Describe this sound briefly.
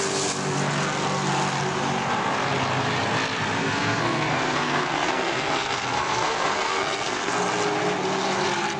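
A pack of super late model race cars at full racing speed on a short oval track. Their V8 engines overlap, each rising and falling in pitch as the cars pass and go around the turns.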